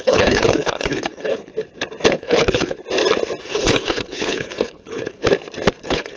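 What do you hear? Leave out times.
Handling noise from a camera being carried and moved about: a dense run of irregular knocks, clicks and rubbing against the microphone.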